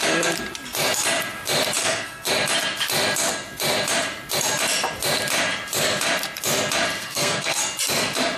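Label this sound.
torque wrench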